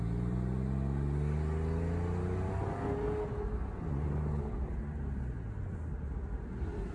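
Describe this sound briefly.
2008 Porsche 911 Carrera S's 3.8-litre flat-six heard from inside the cabin, accelerating through the gears.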